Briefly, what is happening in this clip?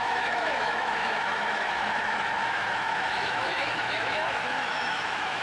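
An AirTrain JFK car running, its electric drive giving a steady two-note whine over the rumble of the ride.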